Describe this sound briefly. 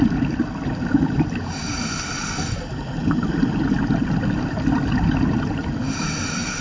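Scuba diver breathing through a regulator underwater. Each breath opens with a short hiss from the demand valve on the inhale.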